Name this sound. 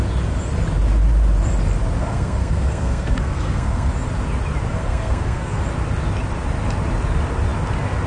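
wind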